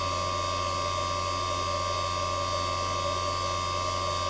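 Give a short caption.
Fujitsu XV10 MPF3102AT 3.5-inch IDE hard drive spinning at speed.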